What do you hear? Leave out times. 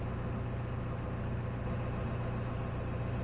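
Tadano 80-4 crane's diesel engine running steadily at idle, with the air conditioning working on max AC.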